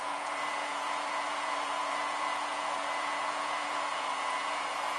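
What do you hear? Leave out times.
Cooling fans of UNRC A9 300 W hobby battery chargers running steadily while the chargers are charging a 10S drone battery at about 5.5 A. They make a steady rushing noise with a constant low hum and higher whine beneath it.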